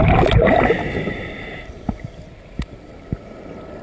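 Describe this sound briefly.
Scuba diver breathing through a regulator underwater.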